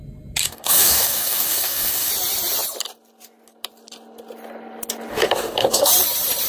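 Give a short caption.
Power saws cutting wood in short clips. A DeWalt miter saw makes several brief cuts that each start and stop abruptly.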